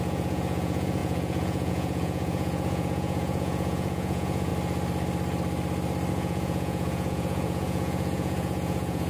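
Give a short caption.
Band sawmill running steadily, its blade cutting lengthwise through a large hardwood beam, giving an even machine drone with several steady tones.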